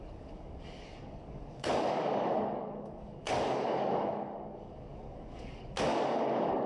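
Three revolver shots, the first about one and a half seconds in and the next two about one and a half and two and a half seconds apart. Each one rings on in a long echo off the concrete walls of an indoor range.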